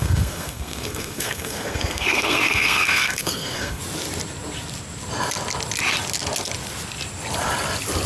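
Spinning reel cranked to retrieve a lure, a faint whirr that builds up to a sharp click about three seconds in, followed by a few lighter clicks later on.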